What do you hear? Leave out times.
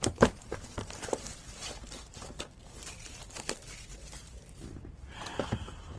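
Plastic shrink wrap being torn off a trading-card box and crinkled by hand.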